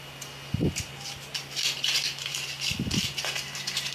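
Foil wrapper of a chicken stock cube crinkling and crackling in short bursts as fingers peel it open and crumble the cube. Two soft low thumps, about a second in and about three seconds in, over a faint steady hum.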